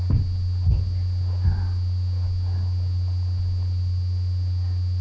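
Three dull thumps in the first two seconds as children's bodies shift and land on the floor during yoga poses, over a steady low electrical hum.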